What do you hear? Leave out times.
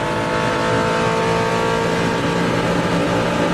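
Ford GT40's V8 engine heard from inside the cockpit at racing speed.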